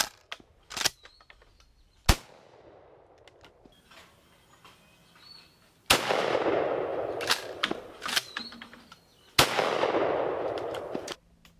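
12-gauge shotgun shots. A few light clicks near the start and one sharp crack about two seconds in are followed by two much louder blasts about three and a half seconds apart, each with a long rolling tail that fades over more than a second.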